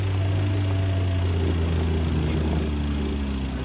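Off-road 4x4's engine running steadily at a low, loud note, its pitch drifting slightly up and down.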